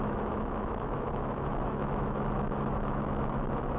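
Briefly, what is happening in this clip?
Car driving at a steady speed, heard from inside the cabin through a dashcam's built-in microphone: a steady engine hum under road and tyre noise.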